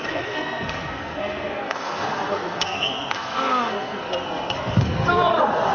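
A badminton doubles rally on an indoor court: sharp racket strikes on the shuttlecock about once a second and short high squeaks of shoes on the court floor, with spectators' voices growing louder near the end.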